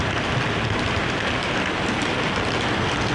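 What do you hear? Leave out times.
Model train rolling along its track, heard from a wagon it is pulling: a steady rattling hiss scattered with small irregular clicks from the wheels on the rails.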